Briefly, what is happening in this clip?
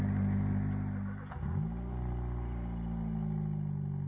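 Kia Cerato (Forte) GT's 1.6-litre turbocharged four-cylinder idling through its stock exhaust after a cold start, the idle speed shifting slightly a few times.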